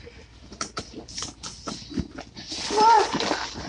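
Cardboard box and packing tape being handled and pulled, a run of small crackles and ticks, then about three seconds in a child's short drawn-out vocal cry that rises and falls.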